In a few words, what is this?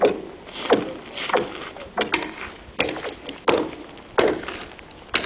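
axe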